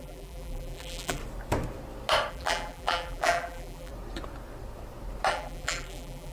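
A series of about eight short, sharp clicks and knocks of hard objects, unevenly spaced, the loudest four coming close together around the middle.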